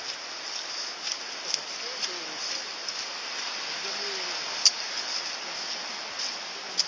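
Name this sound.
footsteps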